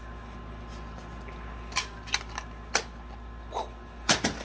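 Plastic DVD cases being handled, giving a few sharp clicks about two and three seconds in and a louder clatter a little after four seconds, over a low steady hum.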